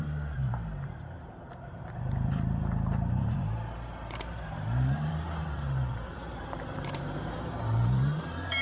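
Honda City sedan's engine revving up and falling back in several short rises as the car is manoeuvred back and forth into a parking spot. A short high beep comes near the end.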